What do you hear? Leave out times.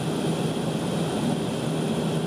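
Cabin noise of a Cessna 208 Caravan in flight: its single PT6A turboprop engine and propeller running steadily, a constant loud drone with a thin high whine above it.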